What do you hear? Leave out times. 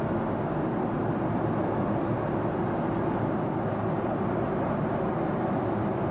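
Steady cabin noise inside a Boeing 777-200ER at cruise altitude: the even rush of airflow and engine hum, with a constant drone.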